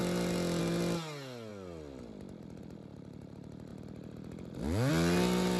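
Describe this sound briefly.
Mitsubishi TL23 23cc two-stroke brush cutter engine on a test run.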